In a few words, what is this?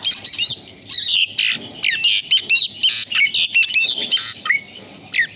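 starling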